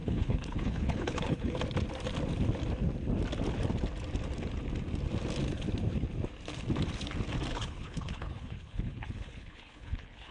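Wind buffeting the microphone over the noise of a mountain bike riding fast down a dry dirt singletrack: tyres on dirt and the bike rattling with many small knocks. It eases off a little near the end.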